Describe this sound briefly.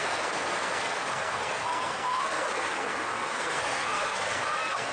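Small waves washing over a pebble beach.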